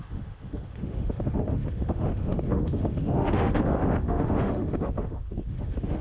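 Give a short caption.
Strong wind buffeting the microphone.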